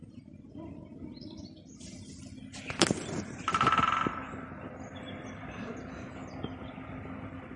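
A sharp click about three seconds in, then a short, very rapid rattle lasting about half a second with a ringing tone in it: the unexplained noise that seems to come from the trees. A low steady hum runs underneath.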